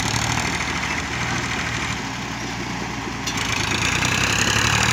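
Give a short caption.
Diesel engine of a Volvo crawler excavator running steadily as the machine tracks across sandy ground.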